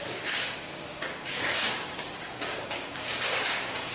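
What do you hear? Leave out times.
Marker pen writing on a whiteboard.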